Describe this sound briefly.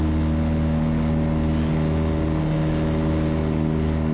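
The Tecnam P2006T's twin Rotax 912 four-cylinder engines and propellers running at takeoff power through the takeoff roll, lift-off and initial climb: a steady drone with a slow waver in its pitch bands.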